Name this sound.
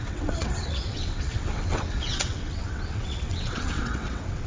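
bird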